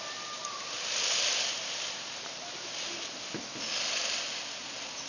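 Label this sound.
peacock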